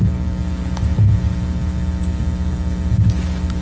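Steady electrical mains hum, with a few faint low thumps.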